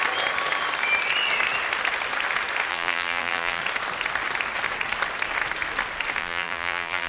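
Audience in a hall applauding loudly after a spoken-word poem, a dense patter of many hands clapping that slowly tapers off, with a short cry from the crowd about a second in.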